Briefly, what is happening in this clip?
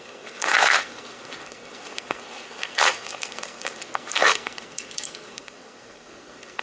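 Cat eating dry kibble from a metal bowl: faint crunching and clicks.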